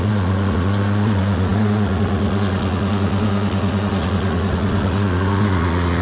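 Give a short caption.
LG microwave oven running with a steady low hum, on its newly fitted magnetron and high-voltage capacitor that replaced parts that had stopped it heating.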